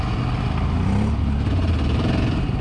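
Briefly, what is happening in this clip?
Yamaha Raptor 700 quad's single-cylinder four-stroke engine running under way, its revs rising and falling again and again as the throttle is worked.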